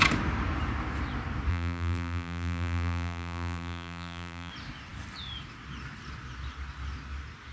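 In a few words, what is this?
outdoor ambience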